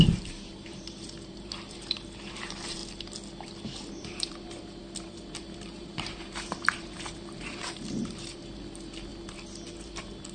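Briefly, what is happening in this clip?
Moist semolina harcha dough being gathered and pressed by hand in a bowl: faint, gritty crunching and small clicks.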